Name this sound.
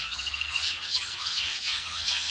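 bird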